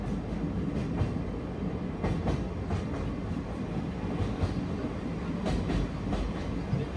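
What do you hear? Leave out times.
Sagano Romantic Train running along the line, heard from its open-air carriage: a steady heavy rumble of wheels on rail, with scattered clicks throughout.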